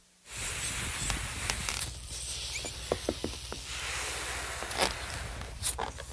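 A boy blowing into a long rubber balloon to inflate it, with a few small handling clicks, over a steady outdoor background hiss.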